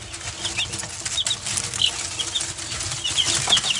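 A brood of baby chicks and quail chicks peeping, many short high chirps scattered throughout, over light rustling and scratching in pine-shaving bedding.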